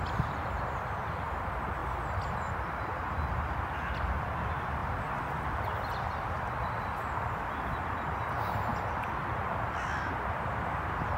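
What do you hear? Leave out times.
Steady open-air background hiss with a fluttering low rumble of wind on the microphone, and faint bird calls here and there.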